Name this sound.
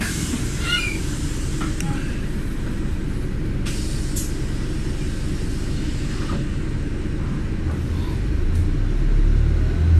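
vehicle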